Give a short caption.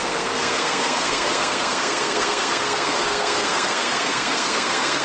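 Creek water rushing over a shallow, rocky riffle: a steady wash of water noise.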